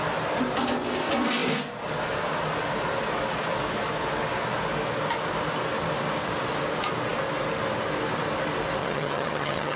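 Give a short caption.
Chicken legs deep-frying in hot oil in an iron kadai.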